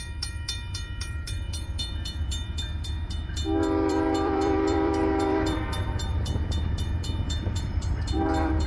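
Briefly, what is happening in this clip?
Railroad crossing's mechanical bell ringing rapidly as a Union Pacific freight approaches.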